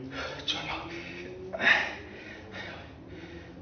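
Hard, forceful breathing of a man mid-way through a long set of push-ups, with sharp exhales, the loudest about two seconds in.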